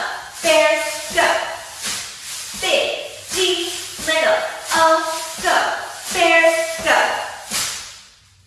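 A woman chanting a cheer on a steady beat, one stressed syllable after another, with pom-poms rustling as they are shaken. The chant stops about eight seconds in, and a short bit of speech follows just before the end.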